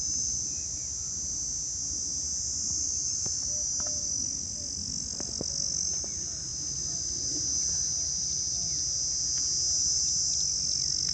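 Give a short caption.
Insects chirring in a loud, steady, high-pitched chorus.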